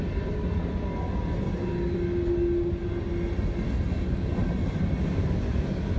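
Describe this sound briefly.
Freight train of coal hopper cars rolling past at close range, the wheels on the rails making a steady rumble.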